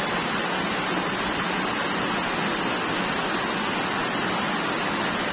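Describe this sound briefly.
Heavy rain pouring down steadily, a dense even hiss that does not let up.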